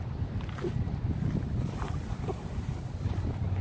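Wind buffeting the microphone, a steady low rumble, with a few faint clicks.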